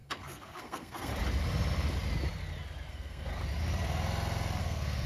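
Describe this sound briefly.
Harley-Davidson CVO Tri Glide's V-twin engine starting: a few clicks.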